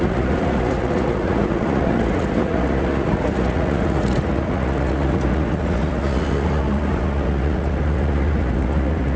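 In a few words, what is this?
car engine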